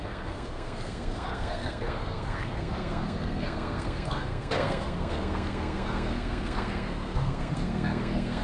Walking in the market, vendors peddling, Binaural recordings, Sony PCM D100+ Soundman OKM II